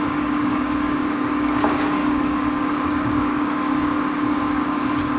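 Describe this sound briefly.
Steady mechanical hum with one low tone over a fan-like whoosh, at an even level.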